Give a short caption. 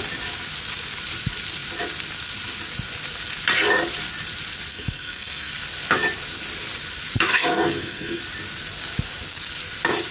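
Flour-coated vegetable slices frying in a little oil in a pan: a steady sizzle. A handful of short sharp knocks stand out from it, the tongs and spatula against the pan.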